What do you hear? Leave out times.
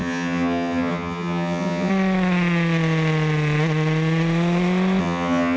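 Racing motorcycle engine heard from on board at race pace, its pitch sinking and climbing in long sweeps as the throttle is rolled off and opened through the corners, with a few abrupt breaks at gear changes. Wind noise rides along with it.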